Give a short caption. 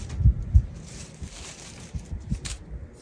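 Smoothing plane, freshly tuned, taking shavings off a board edge in long hand strokes that sound like wood being rubbed and rasped.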